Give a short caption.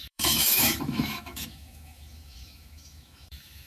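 Small bird chirping over and over in a steady repeated pattern.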